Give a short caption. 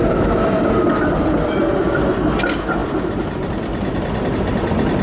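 Trams and road traffic on a city street.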